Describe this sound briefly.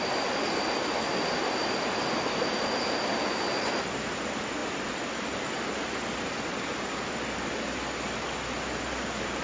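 Steady rush of a forest stream, with insects calling over it in high steady tones.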